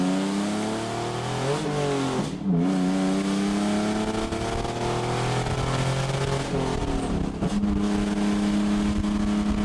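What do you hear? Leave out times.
Hyundai Genesis Coupe 3.8's V6 engine heard from inside the cabin during a hard pull from first gear.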